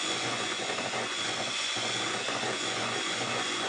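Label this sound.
hand mixer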